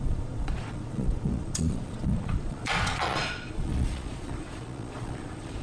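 Kitchen handling noises: dishes and utensils knocking, with a louder clatter about three seconds in, over a low steady hum.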